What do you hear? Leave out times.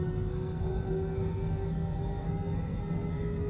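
Airliner jet engines heard from inside the cabin during taxi.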